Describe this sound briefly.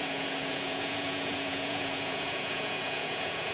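Small pen-style rotary tool with a diamond bit running at a steady high speed, grinding into a wet mudstone: an even, unchanging high whine.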